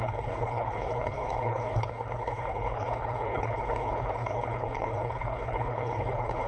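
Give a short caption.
Steady wind rumble and road vibration on a bicycle's handlebar-mounted GoPro Hero 4 while riding along a paved road.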